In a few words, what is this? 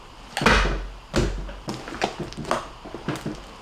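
slime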